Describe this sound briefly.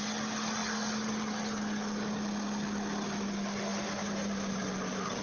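A Toyota Land Cruiser 60-series engine runs at high revs under load with its wheels spinning through mud and dirt, the tyres and flung dirt making a loud rushing noise.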